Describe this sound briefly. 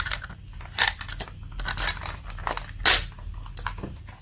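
Toy packaging being torn open and handled: tearing and crinkling of wrappers.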